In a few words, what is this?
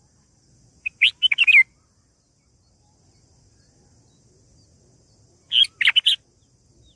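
bulbul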